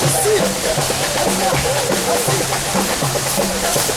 Morocco: ourika valley/ Ourika Tal: waterfall and drums/ Wasserfall und Trommeln